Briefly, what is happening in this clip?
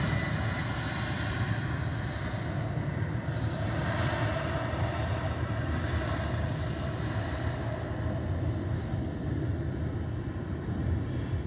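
Boeing 737 jet engines running on the runway.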